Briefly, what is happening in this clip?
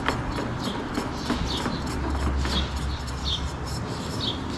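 Small birds chirping repeatedly.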